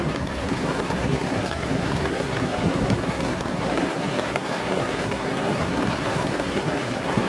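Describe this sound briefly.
Steady rushing of a river in flash flood, muddy water churning over standing waves, with rain falling.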